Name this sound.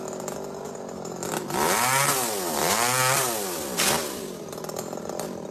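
chainsaw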